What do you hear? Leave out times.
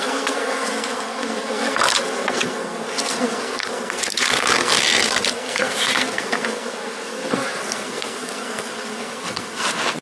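Many honey bees buzzing close up at a hive entrance, a steady hum.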